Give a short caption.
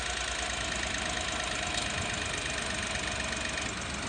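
Honda Acty HH5's small three-cylinder engine idling steadily with the hood hatch open during an air-conditioning refrigerant recharge.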